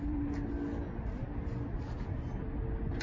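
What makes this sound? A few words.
traffic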